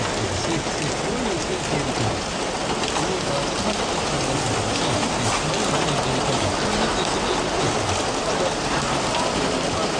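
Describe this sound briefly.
Steady hiss of rain falling, with a faint murmur of voices underneath.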